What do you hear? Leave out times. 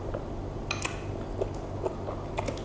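Metal spoons clicking and scraping against ceramic bowls, with the mouth sounds of eating meatballs.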